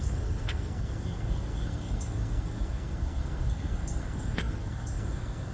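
Outdoor ambience: a steady low rumble of wind on the microphone, with a few sharp clicks, the loudest about four and a half seconds in, and a short run of faint high chirps about one and a half seconds in.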